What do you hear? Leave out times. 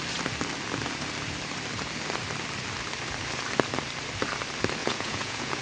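Steady rain falling on foliage and a wet dirt path.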